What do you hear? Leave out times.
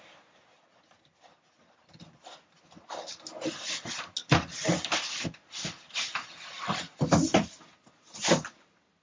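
Cardboard scraping and rustling as an outer freight carton is slid off a heavy inner cardboard box.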